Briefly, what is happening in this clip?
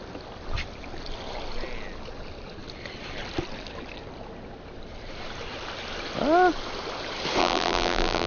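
Steady rush of river water pouring through a dam spillway, swelling and easing.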